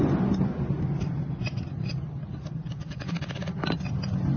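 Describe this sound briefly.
Small cut steel parts clinking and scraping against each other and the vise, with scattered sharp metallic taps, over a steady low background hum.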